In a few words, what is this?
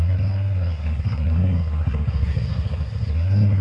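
UTV engine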